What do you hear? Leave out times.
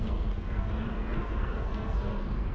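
Wind buffeting the microphone of a camera carried on a moving bicycle, a steady dense rush with heavy low rumble.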